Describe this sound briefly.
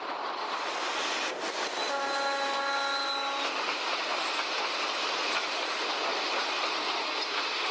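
An OSE class A.201 Alco RS-8 diesel locomotive hauling a train, heard from a carriage window: steady running noise of the train.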